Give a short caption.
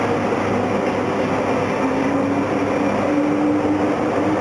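A 200 Series Shinkansen train running past on the station tracks: a steady, loud rumble of wheels and running gear.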